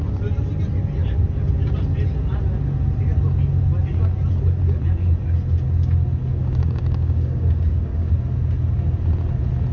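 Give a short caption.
Steady low road and engine rumble heard from inside a moving vehicle at highway speed.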